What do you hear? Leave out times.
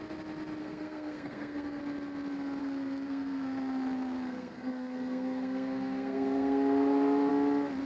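Onboard sound of a motorcycle engine on a racetrack, with wind rush. The engine runs off and on the throttle through the corners.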